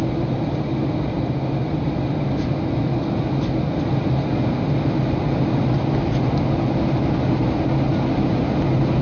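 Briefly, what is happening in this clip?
Steady low drone of an airliner in flight, heard inside the passenger cabin: engine and airflow noise.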